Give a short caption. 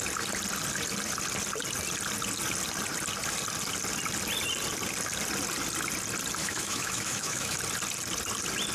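A few short clucks and sharp clicks from chickens over a steady high insect-like tone.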